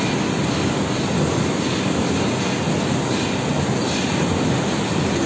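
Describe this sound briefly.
Three-colour printing, slotting and die-cutting machine for corrugated cartons running at speed, a loud, steady mechanical noise as cardboard sheets are fed through it.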